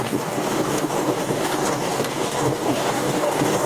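Homemade barrel-style chicken plucker running with scalded roosters inside: the birds tumble and slap against the rubber plucking fingers on the spinning plate while a hose nozzle sprays water into the drum, making a steady dense wet clatter.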